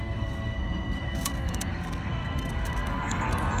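Steady road traffic noise from a busy street, swelling toward the end as a vehicle goes by, with a couple of faint clicks about one and a half seconds in.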